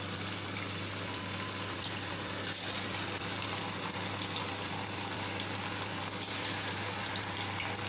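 Spice- and flour-coated anchovies deep-frying in hot oil: a steady sizzle with scattered crackles and pops, a louder pop about two and a half seconds in.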